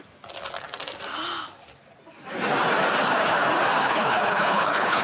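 Studio audience laughing softly, then about two seconds in breaking into loud, steady applause.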